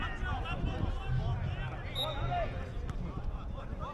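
Players' voices shouting across an outdoor football pitch during play, over a steady low rumble.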